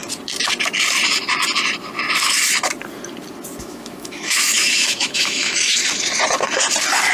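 Thin paper pages of a colouring book being turned and handled, rustling and sliding with small clicks. There are two bouts of rustling, with a short lull a little before the middle.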